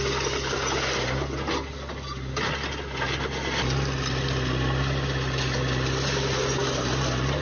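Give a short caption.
Diesel engine of a JCB 3DX backhoe loader running steadily, with loose stones clattering and scraping as the bucket works through a rock pile.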